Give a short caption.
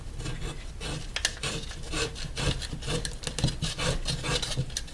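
Calf leather lace being drawn through the holes of a dried gourd's rim and under the braid, a run of irregular scratchy rubbing and scraping against the hard shell.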